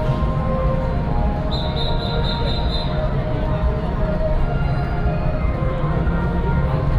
Sanmin Rd., Baozhong Township - Baishatun Matsu Pilgrimage Procession
Firecrackers and fireworks, Many people gathered at the intersection, Matsu Pilgrimage Procession
Baozhong Township, Yunlin County, Taiwan